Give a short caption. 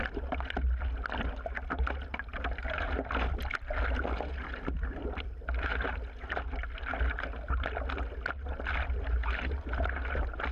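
Seawater splashing and sloshing around a surfboard as a surfer paddles prone, arm strokes slapping the water, over a steady low rumble.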